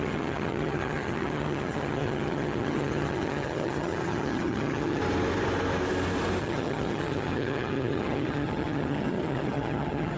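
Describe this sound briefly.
DR class V200 (Soviet-built M62 'Taigatrommel') diesel locomotive approaching with its passenger train.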